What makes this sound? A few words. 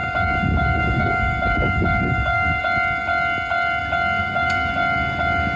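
crossing bell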